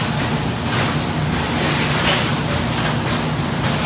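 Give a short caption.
Thermoforming production line running: a steady machine drone with a low hum and a thin high whine, broken by frequent short hisses and clicks.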